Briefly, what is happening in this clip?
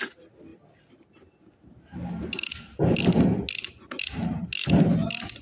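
Hand tools and metal parts clicking and knocking on a Toyota power steering gearbox being rebuilt, in uneven runs of quick clicks.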